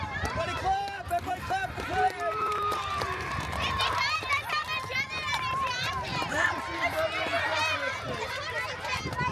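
A crowd of children talking and calling out at once, many high voices overlapping, with a steady low rumble underneath.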